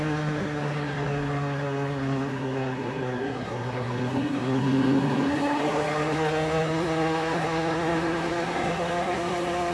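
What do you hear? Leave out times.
Motorcycle engine running under way, heard from on the bike over steady wind rush.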